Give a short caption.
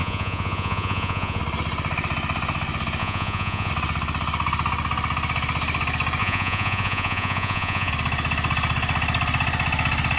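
Sifang 25 hp power tiller's single-cylinder diesel engine running steadily under load while its rotary tiller works a flooded paddy field.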